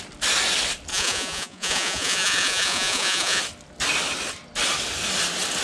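Garden hose pistol nozzle blasting a hard spray of water onto plastic chainsaw housing parts, rinsing off degreaser. The spray stops and restarts sharply about six times.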